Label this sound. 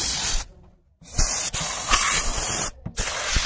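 steam cleaner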